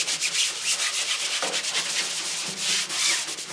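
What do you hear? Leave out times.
Detailing brushes scrubbing soapy foam over a car's body panels.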